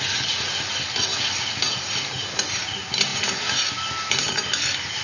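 Metal spatula scraping and stirring sugar syrup in an aluminium kadai on the flame, in repeated irregular strokes, over a steady sizzle of the bubbling sugar as it starts to caramelise for red sweet curd.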